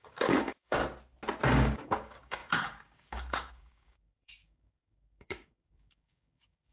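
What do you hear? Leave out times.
Handling of a metal turbofan jet-engine model kit.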